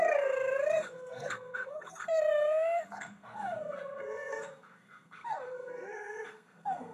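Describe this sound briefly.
Dog making a long run of warbling, moaning howls that dip and rise in pitch, the Chewbacca-like noise it is known for.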